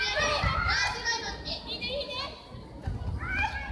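Children's high-pitched voices shouting and calling out in quick overlapping bursts, with a short thump just before the end.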